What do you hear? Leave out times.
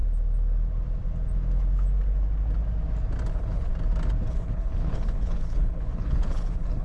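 Vehicle engine and road rumble heard from inside the cab while driving slowly over a rough dirt track, a steady low drone.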